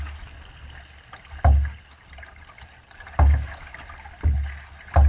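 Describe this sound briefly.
Canoe pushing through wind-driven chop.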